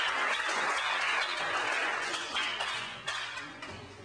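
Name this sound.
audience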